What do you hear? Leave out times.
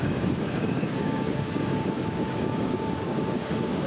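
Steady low rumble of a large cruise ship passing close by under way: its engines and propulsion, together with the wash at its bow.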